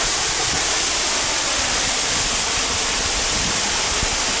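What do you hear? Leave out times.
Waterfall pouring off a sandstone overhang and splashing below: a steady, loud hiss of falling water.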